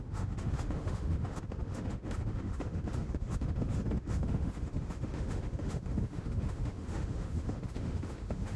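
Train running along the track: a steady low rumble with repeated clicks of the wheels over the rail joints.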